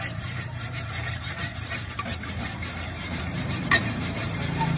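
Wire whisk beating egg yolks, oil and water in a stainless steel bowl by hand: repeated scraping strokes of the wires against the metal, with one sharp tap about four seconds in.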